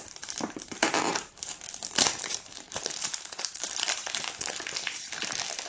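Cellophane wrapping on a perfume box crinkling in irregular bursts as hands work it off the box, with the loudest crackle a little over one and a half seconds in.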